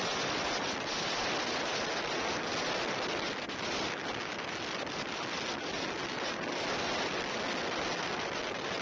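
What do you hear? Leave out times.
Steady wind buffeting the microphone and rushing water as an inflatable speedboat runs at speed across choppy water.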